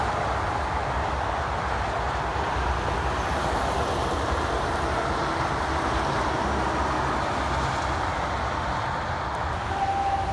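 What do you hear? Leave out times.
Steady highway traffic noise from passing cars and trucks.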